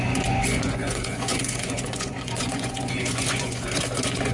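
Steady low hum with scattered light clicks and faint background voices.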